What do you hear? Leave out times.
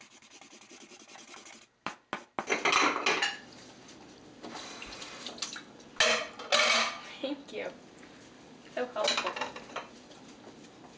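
Ceramic plates and cutlery clattering during washing-up at a kitchen sink: a string of separate clanks and knocks.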